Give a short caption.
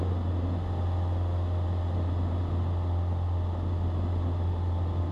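Cabin noise of a single-engine propeller plane in flight: the engine and propeller make a loud, steady drone with a strong low hum, unchanging throughout.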